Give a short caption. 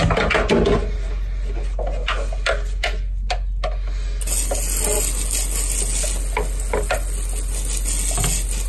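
No-rinse coil cleaner sprayed onto a dirty evaporator coil, hissing in long bursts that stop and start several times.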